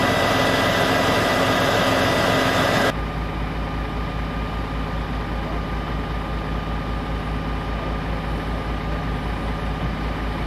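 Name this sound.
vehicle engine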